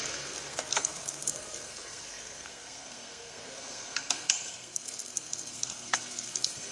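Water running and splashing in a Kohler Dexter urinal after a flush, with sharp drips and splashes scattered through it, several close together about three and a half seconds in.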